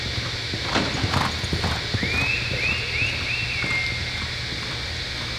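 Hoofbeats of a reining horse galloping on the soft dirt of an indoor arena, a quick run of hoof strikes about half a second in. A thin high chirping tone, a few short rising chirps ending in a held note, follows about halfway through.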